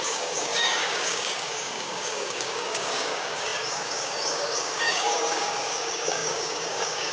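Forest ambience: a steady, high insect drone with runs of short, high, falling chirps, and a sharp click at the very start.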